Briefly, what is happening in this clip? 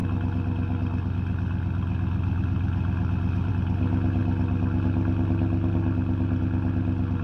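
Cold start of a 2017 Roush F-150's 5.0-litre V8, heard at its side-exit dual exhaust tips.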